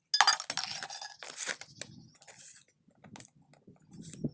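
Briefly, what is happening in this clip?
A metal spoon scooping and clinking against a container.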